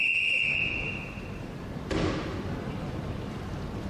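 Referee's long whistle blast in a swimming pool hall, the signal for the swimmers to step up onto the starting blocks; the single steady tone fades out under two seconds in. About two seconds in comes a short sharp sound that rings on briefly.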